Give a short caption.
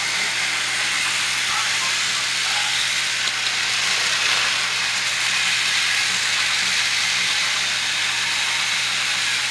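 Battery-operated Trackmaster toy trains running on plastic track: small electric motors whirring through their gearing, with a rapid, even ticking rattle.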